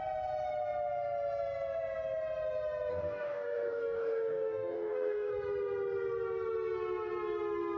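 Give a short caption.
Loud emergency-alert siren of an Ivory Coast EAS alarm. After a brief steady tone it winds up quickly.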